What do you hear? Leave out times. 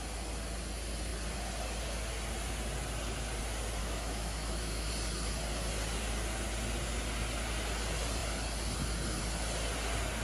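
Doff superheated steam cleaner lance spraying onto concrete patio tiles: a steady jet hiss with a low rumble underneath.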